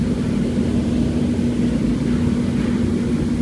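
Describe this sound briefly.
Restroom exhaust fan running steadily: a constant hum with one clear tone over a low rush of air.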